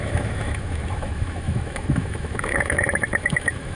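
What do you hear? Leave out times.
Underwater sound picked up by a camera in a waterproof housing.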